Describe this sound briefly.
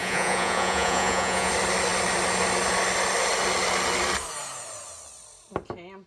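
Magic Bullet personal blender running, blending a fruit smoothie.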